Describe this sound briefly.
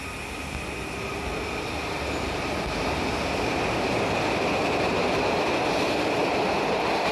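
SEPTA Broad Street Line express subway train approaching and running into the station.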